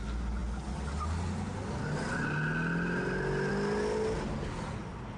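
1973 Pontiac Trans Am's SD-455 V8 heard from inside the cabin, running low and then accelerating: the engine note rises steadily for about two and a half seconds, then drops and eases off near the end.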